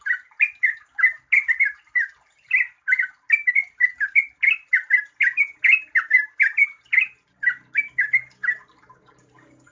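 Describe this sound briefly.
Yellow-vented bulbul singing: quick runs of short chattering notes, phrase after phrase.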